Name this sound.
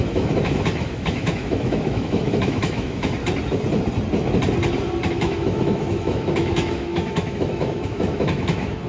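train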